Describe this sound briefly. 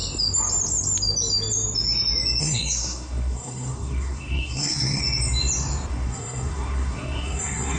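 Songbirds singing: bursts of quick, high-pitched chirps and trills, one after another, over a low steady rumble.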